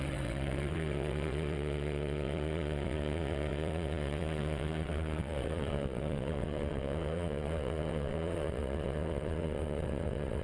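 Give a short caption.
Quicksilver MXL Sport ultralight's engine and propeller running at high power through the takeoff, with air rushing past the microphone.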